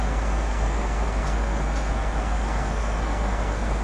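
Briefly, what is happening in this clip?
Steady cabin noise of a Boeing 767-300ER airliner at cruise: an even rush with a deep rumble underneath.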